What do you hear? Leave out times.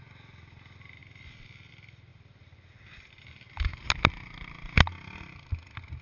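Dirt bike engines running at a distance.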